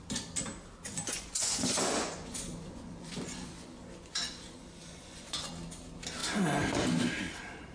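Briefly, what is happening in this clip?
Irregular metallic clinks and knocks, some a little drawn out, as copper pipe and fittings are handled and knocked together while a baseboard heater's pipe is being repaired.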